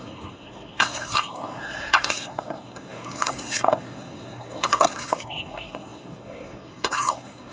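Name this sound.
spoon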